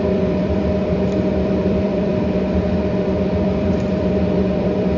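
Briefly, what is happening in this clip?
A steady machine hum made of several fixed tones, running evenly throughout.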